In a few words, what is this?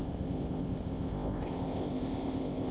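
motorcycle engine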